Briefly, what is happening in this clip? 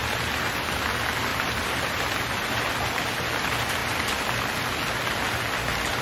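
Steady hiss of falling rain, with a faint low hum underneath.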